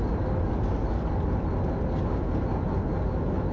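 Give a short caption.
Fishing boat's engine running with a steady low drone throughout.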